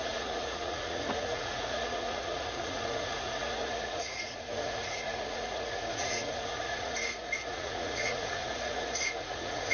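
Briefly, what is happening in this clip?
Small bench belt sander running steadily while 3D-printed TPU parts are pressed against the belt, with irregular scratchy rasps as each part touches the belt.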